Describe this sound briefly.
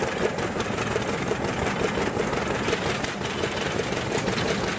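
Several vintage single-cylinder stationary engines running together, their exhaust beats and knocks overlapping in a steady rapid rhythm.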